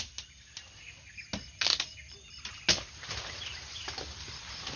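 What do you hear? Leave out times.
Outdoor forest ambience: a steady high-pitched insect drone, with birds chirping and scattered knocks and clicks.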